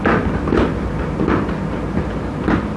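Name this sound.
handclaps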